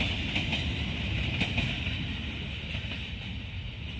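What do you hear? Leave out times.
Freight train of open-top steel wagons rolling past, with a steady low rumble and wheels clattering and clicking on the rails.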